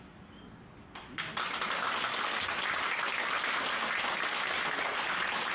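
Audience applauding, starting suddenly about a second in after a short hush.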